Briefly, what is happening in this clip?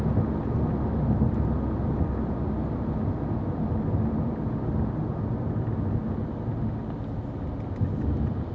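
Volkswagen Golf 6 GTI Edition 35 on the move, heard from inside the cabin: the 2.0-litre turbocharged four-cylinder running under steady road and tyre noise.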